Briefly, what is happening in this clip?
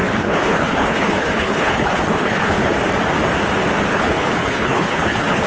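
A steady, even rushing noise with no distinct sounds in it.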